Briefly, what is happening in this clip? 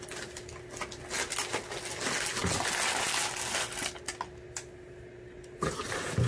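Plastic lure packaging crinkling and a cloth bag rustling as they are handled, with many short rustles and small clicks.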